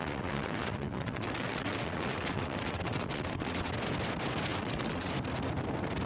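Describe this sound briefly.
Wind rushing over the microphone of a motorcycle riding at speed, with the bike's engine running underneath.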